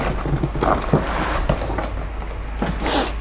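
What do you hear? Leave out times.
Mikasa dinnerware being handled and set down: a handful of scattered light knocks and taps, irregularly spaced.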